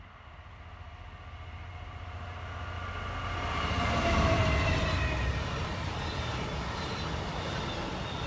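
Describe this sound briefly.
A Class 66 diesel-electric locomotive, with its two-stroke V12 engine, approaches and passes at speed.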